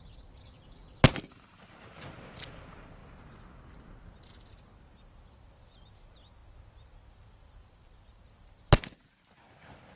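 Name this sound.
shotgun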